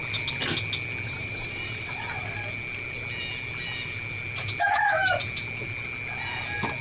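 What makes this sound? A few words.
chicken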